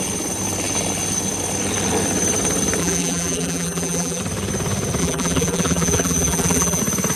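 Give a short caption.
Single-engine light helicopter running close by.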